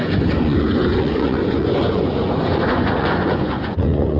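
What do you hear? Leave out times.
A MiG-17 jet fighter passing low and fast, its single turbojet giving a loud, steady jet roar.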